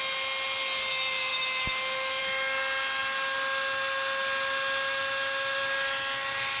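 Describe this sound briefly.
A few handling clicks.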